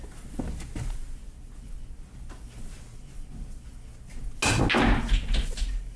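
A hard pool shot about three-quarters of the way in: the cue strikes the cue ball with a sharp crack and the balls clack together, with a brief man's vocal exclamation right on top of it.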